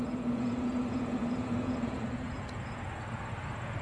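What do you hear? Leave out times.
Pellet smoker running.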